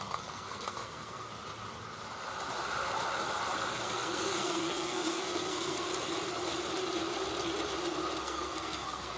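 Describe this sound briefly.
Plarail battery-powered toy trains running on plastic track.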